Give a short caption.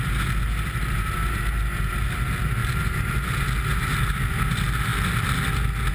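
Snowmobile engine running steadily at speed on a trail, its pitch drifting only slightly up and down, with a heavy low rumble of wind on the microphone.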